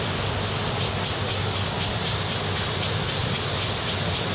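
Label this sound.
insects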